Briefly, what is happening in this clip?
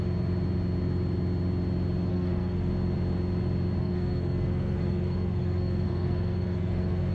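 Single-engine light aircraft's piston engine and propeller running steadily at constant power, heard from inside the cockpit.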